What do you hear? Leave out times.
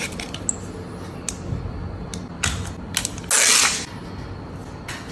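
Hard clear-plastic packaging of a screen-protector kit being handled: scattered light clicks and taps as the plastic installation frame is lifted out and moved.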